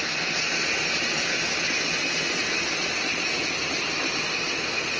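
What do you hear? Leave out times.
N-scale model train rolling past: the locomotive's small electric motor whirring and the wheels running on the rails.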